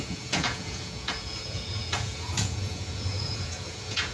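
Aluminium camera tripod being set up: about six irregular sharp clicks and knocks as its quick lever leg locks are snapped shut and the telescoping legs handled.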